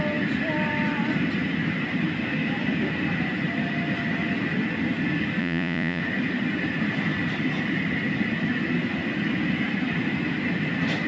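Crabs deep-frying in a wok of boiling oil over a high gas flame: a steady, continuous roar of the wok burner and bubbling oil.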